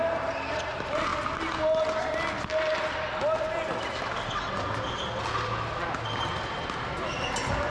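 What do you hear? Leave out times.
Sharp pops of pickleball paddles striking plastic balls, many scattered irregularly through, with players' voices talking underneath.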